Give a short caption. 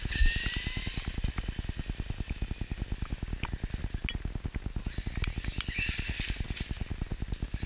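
Electric motor and drivetrain of an Axial Yeti XL RC truck whining in short bursts as it accelerates and lets off, the pitch rising and falling with each burst.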